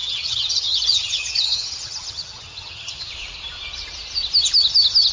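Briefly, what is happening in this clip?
Small songbird singing.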